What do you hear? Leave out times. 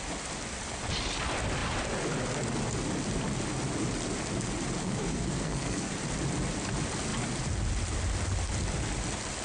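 Chopped garlic and onion sizzling in hot oil in a stainless steel pot, a steady crackling hiss, stirred now and then with a wooden spoon.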